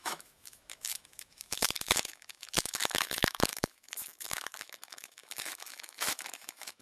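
A Yu-Gi-Oh booster pack's foil wrapper being torn open and crinkled: a dense, crackling rustle that comes in bursts for several seconds, loudest about two to four seconds in.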